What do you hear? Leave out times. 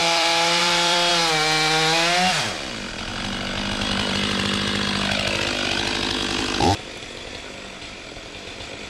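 Two-stroke chainsaw running at high revs and cutting wood, its engine pitch sagging and recovering again and again as the chain bites into the cut.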